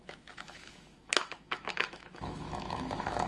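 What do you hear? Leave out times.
A plastic sachet of hot chocolate powder crinkling and crackling in the hand as it is opened and tipped over a glass.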